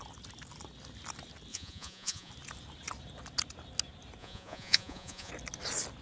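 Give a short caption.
Close-miked eating: people biting, chewing and tearing at boiled pork cheek, with many short sharp mouth clicks scattered throughout over a steady low background hum.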